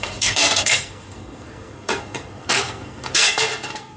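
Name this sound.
cooking pot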